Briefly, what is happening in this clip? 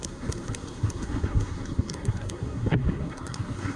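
Wind buffeting the camera microphone in a steady low rumble.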